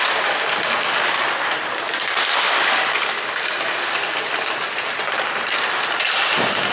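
Ice hockey skate blades scraping and carving across the ice, with sharp clacks of pucks off sticks and boards, in a large, nearly empty rink. A louder rush of noise comes about two and a half seconds in.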